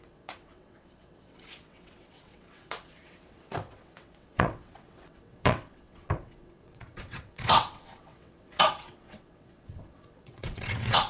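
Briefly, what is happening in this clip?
Outer leaves being pulled and snapped off a head of white cabbage by hand: irregular crisp crackling, rustling and crunching, with a few knocks as the cabbage is set down on a plastic cutting board.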